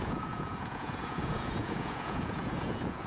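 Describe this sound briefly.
Shantui DH17 crawler bulldozer working under load as it pushes soil: its diesel engine runs steadily while the steel tracks clank and rattle.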